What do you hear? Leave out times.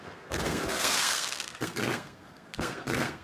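Royal Fireworks 238-shot cakebox firing: a rapid, uneven run of sharp bangs from shells launching and bursting.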